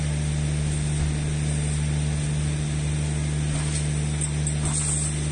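Steady low hum of a machine running, an engine or motor, with a few faint light clicks about three and a half to four and a half seconds in.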